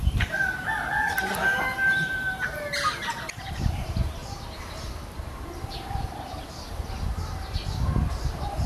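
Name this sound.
rooster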